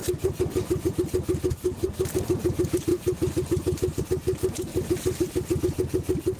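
Small outrigger fishing boat's engine running steadily, a regular low thumping of about six or seven beats a second.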